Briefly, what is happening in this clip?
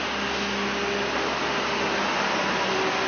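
SEPTA Kawasaki light-rail trolley running on street track: a steady hum with a faint held whine over street traffic noise.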